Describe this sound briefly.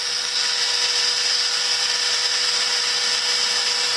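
CNC router spindle whining steadily at high speed as its cutter counterbores holes for machine screws in an 8 mm metal plate.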